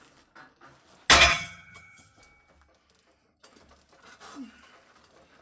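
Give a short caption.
Gym sounds of handled metal equipment.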